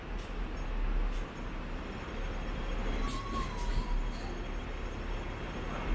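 Hong Kong electric double-decker tram running along its street track, heard from on board: a steady low rumble of wheels and running gear.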